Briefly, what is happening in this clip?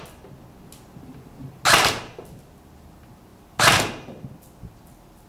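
Tokyo Marui FA-MAS 5.56-F1 electric airsoft gun firing 0.2 g BBs through a chronograph for a velocity test.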